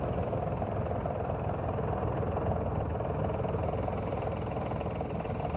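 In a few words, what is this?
diesel engine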